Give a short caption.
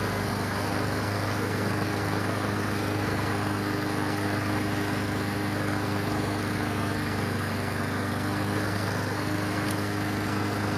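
Honda GCV160 single-cylinder four-stroke engine on a self-propelled lawn mower, running steadily just after being started on fresh gas.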